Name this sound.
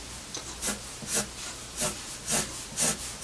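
pencil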